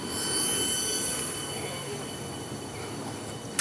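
The last cars of a Norfolk Southern freight train rolling past below, their wheels squealing on the rails in several steady high-pitched tones. The squeal is loudest about a second in, then eases as the train passes. A single sharp click comes near the end.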